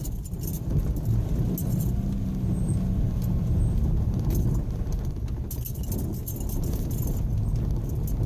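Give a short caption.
Inside the cabin of a 2014 Subaru XV Crosstrek driving on a rough dirt road: a steady low rumble of engine and tyres, with frequent sharp rattles and clicks as the car jolts over the bumps.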